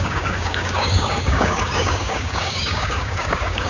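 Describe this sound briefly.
A pack of dogs panting as they trot along a dirt track, with many faint scattered crunches and ticks of paws and feet on dry leaf litter.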